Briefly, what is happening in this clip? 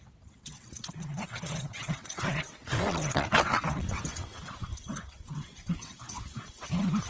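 Two beagles play-fighting in snow trails.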